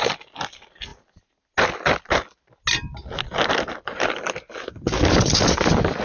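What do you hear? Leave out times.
Paper sack of ready-mixed gravel and sharp sand being handled and tipped into a plastic bucket: the sack crinkling and the gravel crunching and pouring in uneven bursts.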